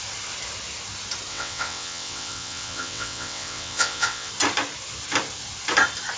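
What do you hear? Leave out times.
Masala paste of onion, tomato and ginger-garlic frying in oil in a nonstick pan, spice powders just added: a steady sizzle.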